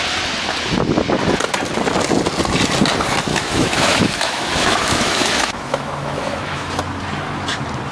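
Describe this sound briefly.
Outdoor ambience of walking with a handheld camera across a concrete plaza: footsteps and handling knocks, with skateboard wheels rolling and clacking on the concrete and traffic noise underneath.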